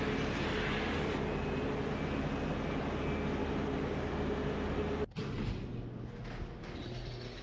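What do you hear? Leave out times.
Skid steer loader's diesel engine running steadily at an even level.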